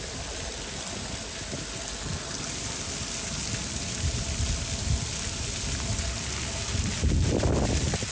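Jets of a ground-level plaza fountain splashing steadily onto wet stone paving. About seven seconds in there is a brief, louder low rumble.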